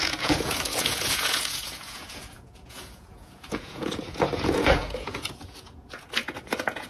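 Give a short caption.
Thin plastic shrink-wrap crinkling and tearing as it is peeled off an instant-noodle cup, with plastic sauce sachets rustling.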